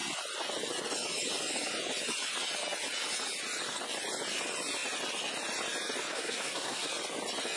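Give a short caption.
Bench grinder running with steel slip joint pliers pressed against its spinning fiber wheel: a steady, loud grinding hiss of metal being scoured, which dips briefly a few times as the pliers are shifted on the wheel.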